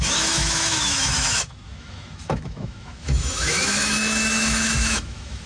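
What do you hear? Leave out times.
Cordless drill-driver backing out screws from a plastic trim panel: two runs of the motor, the first falling slightly in pitch as it slows.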